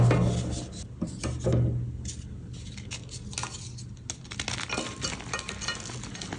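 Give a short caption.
A moulded bundt-shaped block of gym chalk snapped by hand.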